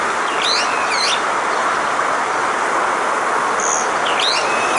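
Brown-eared bulbul calling: two short phrases of sharp, sweeping notes, about half a second in and again near the end, over a steady background hiss.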